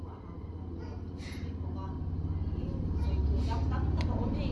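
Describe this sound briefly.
Low steady rumble that grows steadily louder, under faint, indistinct voices, with a couple of brief clicks.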